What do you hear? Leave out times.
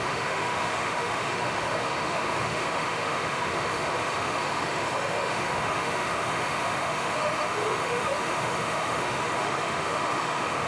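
Standing 0-6-0 steam locomotive hissing steam in one loud, unbroken rush.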